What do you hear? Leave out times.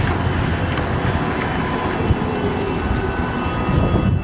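City bus engine running as a bus pulls away and drives off, with wind buffeting the microphone.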